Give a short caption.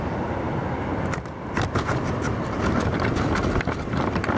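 A steady rushing background noise.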